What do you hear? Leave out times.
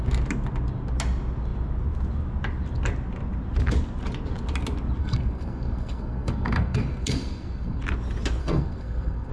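Metal latch clicks and clanks as a hinged aluminium diamond-plate compartment lid on a fire engine's front bumper is unlatched and swung open by hand.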